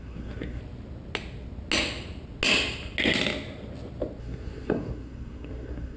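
About six sharp metallic taps and clinks, each with a short ring, as brake caliper parts and a hand tool knock together; the loudest come in the middle.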